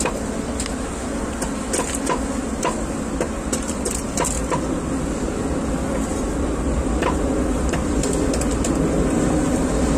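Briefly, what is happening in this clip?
Steady buzzing hum of a honeybee colony in a mud-wall hive cavity, with scattered sharp clicks and knocks as a hand works the frames and stones inside the opening.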